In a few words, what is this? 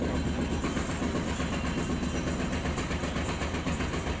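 machine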